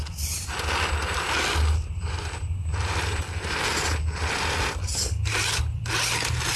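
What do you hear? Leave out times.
Axial Capra 1.9 RC crawler's brushed-motor drivetrain running in bursts as it tries to climb a steep sandstone rock step on its stock Nitto tyres, with the tyres and chassis scraping on the rock. The throttle cuts off and comes back many times, leaving short gaps.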